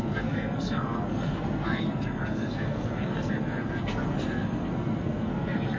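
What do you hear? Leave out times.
Steady cabin noise inside a Boeing 737-700 in flight during descent: a loud, even rumble and rush from its CFM56 engines and the airflow past the fuselage.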